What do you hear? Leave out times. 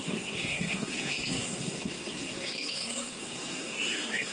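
Songbirds singing: short, varied chirping phrases following one another almost without a break, over a faint steady hiss.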